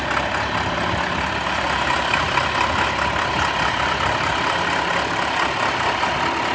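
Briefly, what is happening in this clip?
John Deere 2630 tractor's gasoline engine starting.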